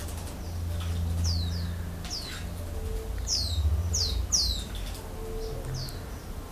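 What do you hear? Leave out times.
Small songbird calling: short, high chirps that slur downward, repeated irregularly. A few sharp clicks make the loudest moments, over a steady low rumble.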